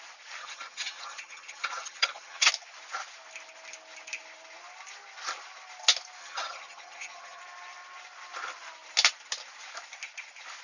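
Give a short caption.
Scattered small metallic clicks and taps of a screwdriver and loose parts being worked in a tractor distributor as the breaker points and condenser are removed.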